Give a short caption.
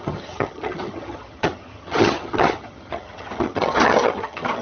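Short knocks, clicks and rustling of kitchen items being handled at the counter.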